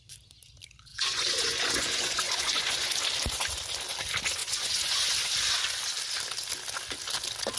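A few faint clicks as an egg is cracked over a wok, then the egg drops into hot shrimp oil about half a second in and sizzles loudly and steadily, spluttering as it fries.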